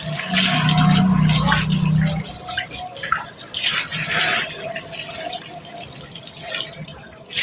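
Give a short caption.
Water from a garden hose spraying over a monkey being bathed and splashing onto a wet concrete floor, in uneven gushes and splashes.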